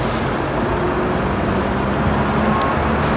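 Low, steady rumble of a train approaching in the distance, growing slightly louder.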